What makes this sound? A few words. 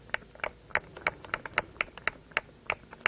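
air pump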